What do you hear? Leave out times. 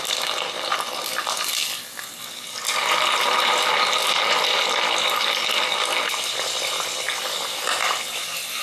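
Potato cubes in a flour-and-cornstarch batter deep-frying in hot oil, sizzling and crackling densely.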